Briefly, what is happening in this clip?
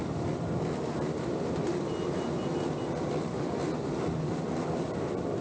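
Off-road motorcycle engine running continuously at varying revs, with wind buffeting the microphone.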